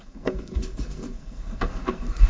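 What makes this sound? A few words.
multimeter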